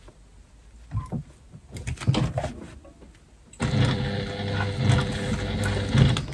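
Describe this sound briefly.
A few faint clicks.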